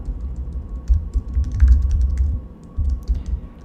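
Someone typing on a computer keyboard: quick, irregular, light key clicks with soft low thumps under them, thinning out near the end.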